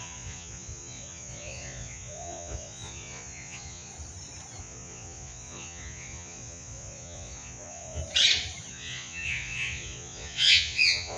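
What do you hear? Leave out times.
Outdoor insect chorus: a steady high-pitched insect trill throughout.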